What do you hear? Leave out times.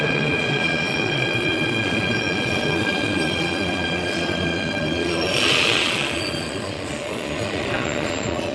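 Metro train pulling into an underground station and slowing: a steady high brake squeal of several tones.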